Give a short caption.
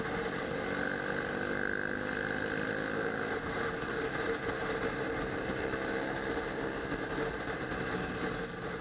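Kawasaki ER-6n parallel-twin engine running under way, mixed with wind rush on a helmet-mounted camera.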